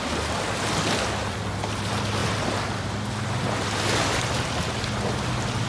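Small waves washing and lapping onto a sandy shore in slow swells every couple of seconds, with wind on the microphone.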